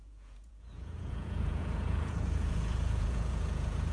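After about a second of quiet room tone, a vehicle engine idling close by starts abruptly: a steady, loud running sound with a heavy low end. It is most likely the engine of the ambulance standing right beside the camera.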